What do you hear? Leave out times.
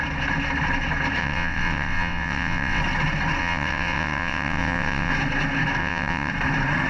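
Dirt-track race car engine running hard at racing speed, heard from inside the open cockpit, with wind and road noise mixed in. The engine pitch rises and falls slowly as the throttle changes.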